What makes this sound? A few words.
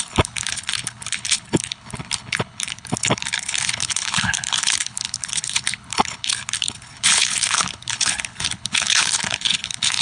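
foil wrapper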